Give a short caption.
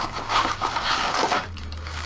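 Foil trading-card packs and their cardboard blaster box being handled: irregular crinkling and rustling of the pack wrappers, with sharp taps and crackles as the packs are pulled out and stacked.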